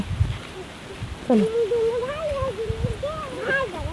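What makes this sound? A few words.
child voice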